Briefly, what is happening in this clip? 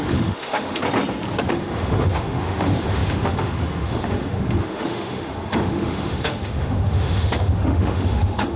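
Narrow-gauge steam locomotive running along the track, its wheels rumbling and clicking over rail joints and switch points at irregular intervals.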